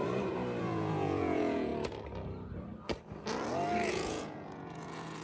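Car engine revved hard, the revs falling away, with two sharp exhaust pops about one and a half and two and a half seconds in. It revs briefly once more, then settles to a steady idle.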